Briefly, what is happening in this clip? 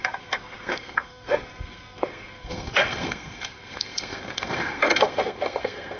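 Scattered light clicks and taps of hand work on small hardware: stainless countersunk bolts and a hex key being handled and turned under an aluminum rock slider.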